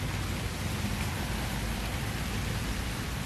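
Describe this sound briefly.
Steady outdoor background noise: an even hiss with a low rumble underneath, no distinct sound standing out.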